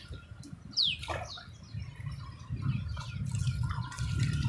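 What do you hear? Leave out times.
Small splashes and drips of water at the pond's edge.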